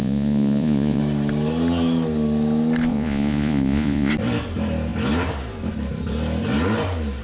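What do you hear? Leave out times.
Straight-piped Can-Am Maverick X3 Turbo's turbocharged three-cylinder engine idling with two light blips.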